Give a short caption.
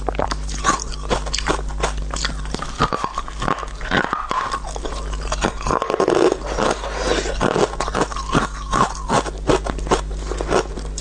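Close-miked biting and chewing of frosty white ice chunks: a dense, continuous run of crisp crunches.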